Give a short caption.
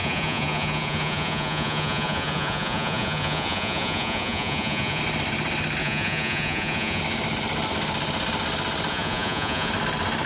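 Small engine of a concrete poker vibrator running steadily at a constant speed while the vibrator works fresh concrete in a roof slab.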